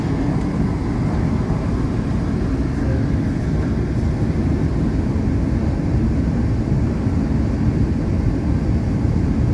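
Steady low rumble of airport terminal background noise, with a brief knock at the very start.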